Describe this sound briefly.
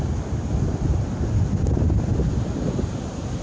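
Ocean surf washing on a beach.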